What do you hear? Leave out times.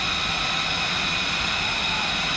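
F-35B's Pratt & Whitney F135 turbofan idling on the ground: a steady jet whine, with a high even tone over a rushing hiss.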